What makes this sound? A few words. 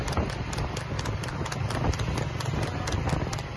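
horse hooves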